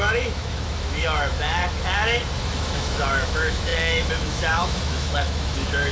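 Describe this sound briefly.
A man talking over the steady low drone of a sportfishing boat's engines running underway.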